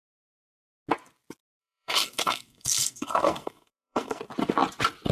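Trading-card packaging being handled and torn open: a run of short, irregular crinkling, tearing and crunching sounds of paper and plastic wrap, starting about a second in.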